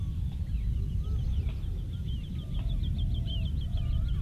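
Small birds calling outdoors: a rapid run of short, high chirps, about six a second, that grows louder through the second half, with a few lower whistled calls. Underneath is a steady low rumble.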